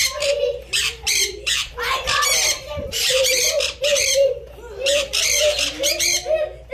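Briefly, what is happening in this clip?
Pet parrots squawking: many short, harsh calls in quick succession, over lower warbling chatter.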